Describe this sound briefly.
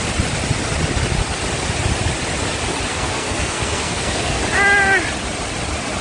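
A large waterfall rushing loudly and steadily, heavy water pouring hard onto the rocks below with a deep rumble under the hiss.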